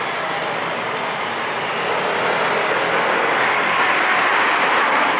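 Street traffic: a steady rush of passing vehicles, growing louder to a peak as a car goes by close about four seconds in, then easing off.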